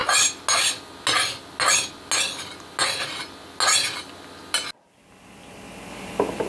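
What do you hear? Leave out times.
A utensil scraping and knocking masala and oil out of a cooking pan into a serving dish.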